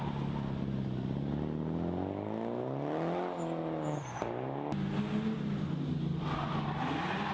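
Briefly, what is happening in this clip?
Drift cars' engines revving hard, the pitch swinging up and down over and over as the throttle is worked through the slides, with a few sharp drops. Tyres squeal and hiss in several surges as the cars drift sideways.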